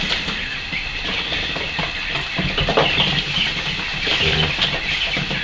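Coturnix quail chicks peeping in a brooder box, a steady run of short, high chirps.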